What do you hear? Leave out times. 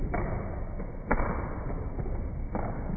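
Ceiling fan spinning, a steady low rumble broken by four sharp clicks or knocks at uneven intervals.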